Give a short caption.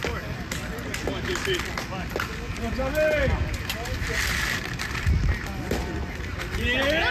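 Indistinct voices throughout.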